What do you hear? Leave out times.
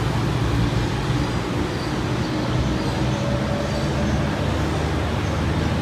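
Steady low rumble of a moving vehicle.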